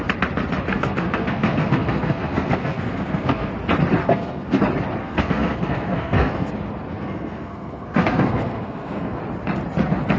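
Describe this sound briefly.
Fireworks display.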